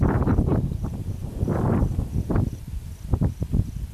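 Irregular noisy rustling bursts on the microphone, over a faint, evenly repeating high chirp from an insect in the grass.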